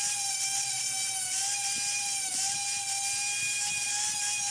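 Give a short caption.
Dremel rotary tool running at high speed with a brush attachment, polishing a die-cast metal toy jet. It makes a steady high whine that dips slightly in pitch now and then as the brush bears on the metal.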